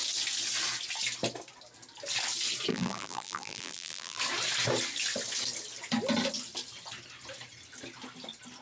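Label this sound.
pouring water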